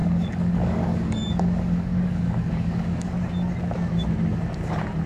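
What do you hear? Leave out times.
Solid-axle-swapped 2002 Nissan Frontier's engine running steadily at low revs as the truck crawls over rocks.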